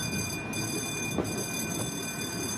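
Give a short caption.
Volk's Electric Railway car running along the narrow-gauge track, a steady electric-train rumble of wheels on rail with faint clicks over the rail joints.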